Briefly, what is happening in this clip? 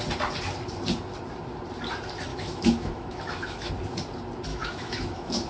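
Water splashing and sloshing in a plastic wash basin as a hand scoops water over a wet Shiba Inu puppy standing in it. The splashes come irregularly.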